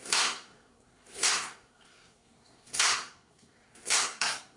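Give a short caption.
Kitchen knife chopping through raw carrot onto a chopping board.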